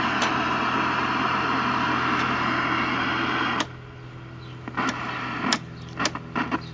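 Vintage colour TV's speaker hissing with static for about four seconds, then cutting off suddenly, followed by short snatches of sound over a steady mains hum as the set is tuned between channels.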